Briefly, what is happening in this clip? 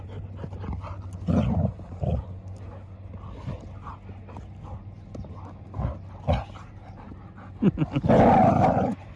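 Two dogs growling in short bursts as they wrestle in a rough play-fight.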